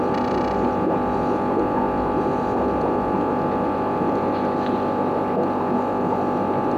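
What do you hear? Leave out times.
Steady electrical hum made of several fixed tones, over a fine, even crackle, with a few faint ticks.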